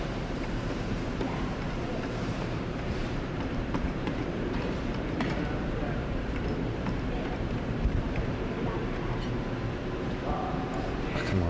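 Steady arcade background din: a low machine hum with faint voices in the room, and one sharp click about two-thirds of the way through.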